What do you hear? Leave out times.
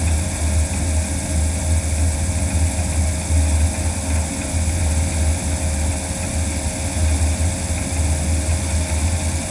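Steady low rumble of Harbour Air's all-electric DHC-2 Beaver floatplane, its magniX magni500 electric motor turning the propeller as it moves across the water on its floats, heard from under the wing. A faint steady hum runs above it.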